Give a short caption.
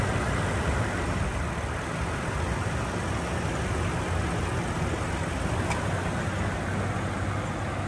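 Toyota Tundra's 4.6-litre i-Force V8 idling steadily, heard from the open engine bay.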